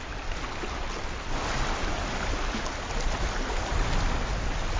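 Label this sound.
sea waves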